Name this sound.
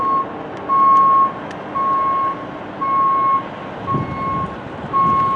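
reversing alarm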